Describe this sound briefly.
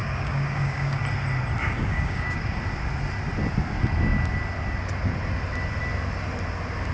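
Metra MP36PH-3S diesel-electric locomotive running as it rolls slowly toward the listener, a steady low diesel rumble. A thin, high-pitched whine comes and goes over it.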